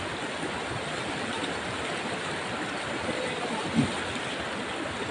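Shallow river water rushing steadily over a low rocky cascade.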